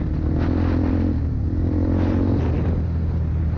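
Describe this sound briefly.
Single-cylinder four-stroke engine of a 2004 Yamaha Bear Tracker ATV with an FMF aftermarket exhaust, running steadily while being ridden.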